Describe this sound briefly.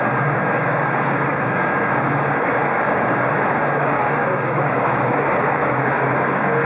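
Twin Suzuki 150 outboard motors running steadily with a boat underway, along with rushing water and wind.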